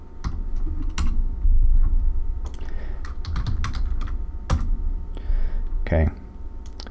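Computer keyboard being typed on in irregular, scattered keystrokes, with a low bump about one and a half seconds in.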